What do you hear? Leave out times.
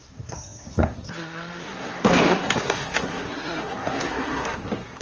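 Sharp knocks of a trials bike's tyres and frame landing on a metal railing and on a plastic recycling bin.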